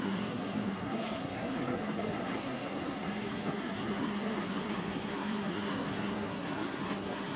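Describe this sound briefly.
Cat D6R crawler bulldozer's six-cylinder diesel engine running at a steady note while its steel tracks clank and rattle as it moves and pushes earth with the blade.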